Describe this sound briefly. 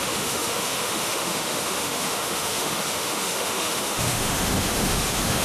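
Steady heavy rain throughout.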